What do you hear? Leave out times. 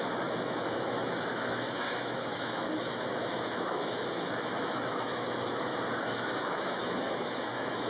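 Steady machinery noise of a fish-processing plant, an even din with a faint hum, running without a break.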